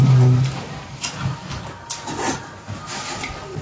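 A short closed-mouth hum, "mm", from a boy chewing a mouthful of Takis rolled tortilla chips. It is followed by a few faint, sharp crunches or clicks as he keeps chewing.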